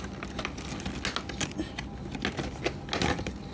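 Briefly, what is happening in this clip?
Metal sockets and wrenches from a socket wrench set clicking and clinking as they are handled, loose pieces rattling in their case.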